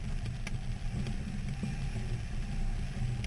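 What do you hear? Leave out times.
Wind on the microphone of a camera mounted on a hang glider's control frame in flight: a steady low rumble that rises and falls in gusts.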